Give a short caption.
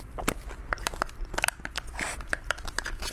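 Close-miked eating of an icy cream dessert: a metal spoon clicking and scraping in a plastic box, with mouth sounds of biting and chewing the half-frozen cream.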